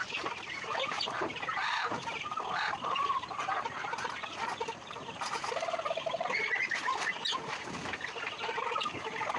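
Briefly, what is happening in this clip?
A flock of native chickens clucking and calling continually while feeding, with scattered short clicks.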